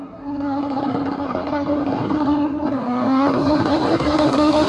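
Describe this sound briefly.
Turbocharged Honda K24 four-cylinder engine running at high revs.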